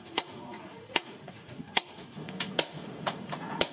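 A hammer striking a hot-cut chisel set on a red-hot motorbike sprocket, cutting the steel: a string of about seven sharp metallic blows. They come about one a second at first, then quicker, and the loudest falls near the end.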